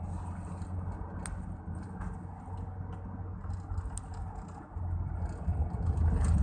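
Car driving on a winding road, heard inside the cabin: a steady low engine and road rumble that grows louder about four and a half seconds in, with a couple of sharp clicks.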